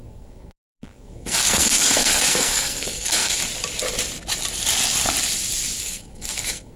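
Bubble wrap crinkling and crackling as a tea tin is handled and pulled out of it, starting about a second in, with one short final crinkle near the end.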